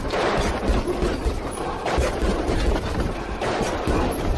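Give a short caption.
Rapid flurry of boxing-glove punches landing on a heavy bag: a dense, unbroken run of smacks and thuds.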